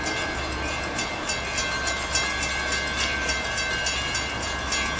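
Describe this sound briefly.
Diesel passenger train running past close by.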